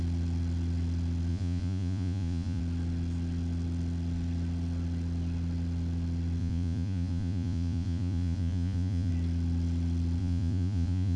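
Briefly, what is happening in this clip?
Steady drone of a turboprop airliner's engines and propellers heard inside the cabin: a deep, even hum with a few steady tones, swelling and easing only slightly.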